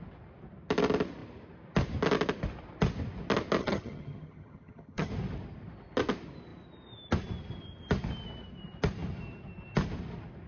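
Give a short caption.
Fireworks display: aerial shells bursting in a rapid, irregular run of loud bangs, often several in quick succession, each trailing off in an echo.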